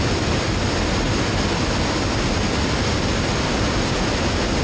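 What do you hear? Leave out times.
Rushing creek cascading in whitewater over boulders.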